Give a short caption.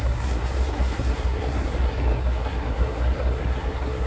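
Steady low rumble with a faint steady hum, of an idling diesel truck engine.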